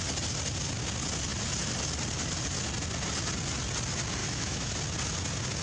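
Freight train of covered hopper wagons rolling past: a steady rumble of steel wheels on the rails.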